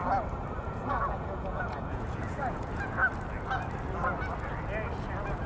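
A flock of geese honking, many short overlapping calls from several birds at once, over a low steady background rumble.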